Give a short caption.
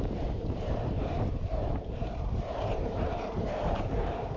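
Surfskate wheels rolling and rumbling on asphalt, mixed with wind buffeting the microphone as the board is pumped along.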